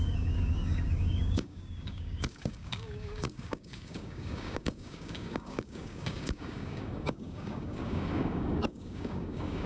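Fireworks going off: about a dozen sharp, irregular reports over several seconds. Before the first bang there is a steady low rumble with a wavering whistle, which cuts off at the first report.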